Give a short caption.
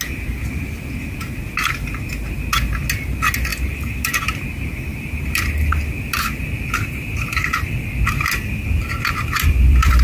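Light, irregular metallic clicks and taps from a compact folding camping gas stove being handled, its small metal parts knocking and snapping as it is turned over in the hands. A faint steady high hum runs underneath.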